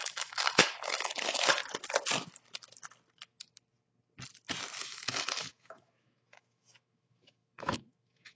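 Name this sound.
card pack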